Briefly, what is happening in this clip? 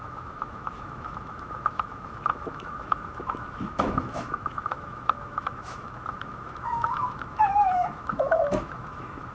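Maltese puppy lapping at a water bowl and moving about on a vinyl floor, giving scattered small clicks and taps.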